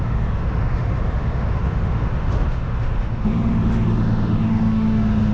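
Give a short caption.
Kenworth W900L's diesel engine running steadily while the truck drives on a wet road, heard inside the cab.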